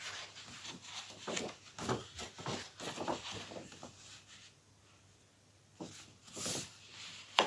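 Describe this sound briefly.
A large paper booklet from a vinyl record package being handled and opened: rustling paper and light knocks.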